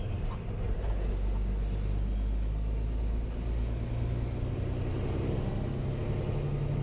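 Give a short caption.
Semi truck's diesel engine heard from inside the cab, a loud low rumble whose pitch steps up and down as the truck pulls away and changes gear, with a high whistle rising and falling a few times with the throttle.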